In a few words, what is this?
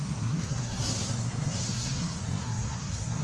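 background noise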